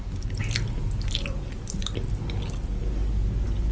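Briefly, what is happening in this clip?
Wet chewing of a mouthful of rice and rohu fish curry eaten by hand, with many scattered sharp mouth clicks, and fingers squishing curry-soaked rice on the plate.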